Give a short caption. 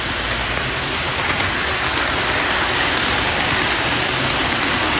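HO scale model freight train rolling past on the track, led by five Southern Pacific SD40T-2 tunnel motor models with a long string of reefer cars: a steady, even rolling noise of many small wheels on the rails.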